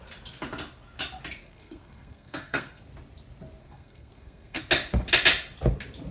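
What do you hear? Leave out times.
Soft, scattered clicks and lip smacks as a child dabs lip color onto her lips with her fingertip.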